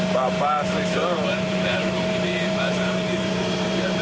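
Steady drone of an intercity coach bus heard from inside the passenger cabin, a constant low hum with a steady whine above it. Brief background voices come in between about half a second and one and a half seconds in.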